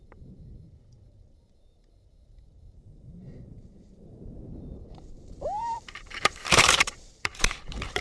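Rope-jump swing: low wind rumble on the body-worn camera's microphone, a short high squeal about five and a half seconds in, then loud rustling and crackling as leafy branches brush and snap against the camera near the end.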